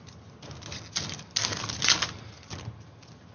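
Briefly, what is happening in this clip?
Foil trading-card pack wrappers being torn open and crinkled by hand, one pack after another.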